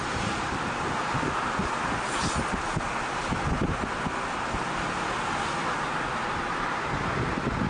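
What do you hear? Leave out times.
Steady rumble of road and engine noise from a moving car.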